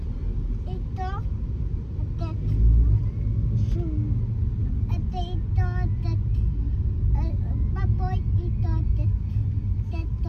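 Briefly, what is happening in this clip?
Inside a moving car: a steady low rumble of engine and road noise, with quiet voices talking on and off in the cabin.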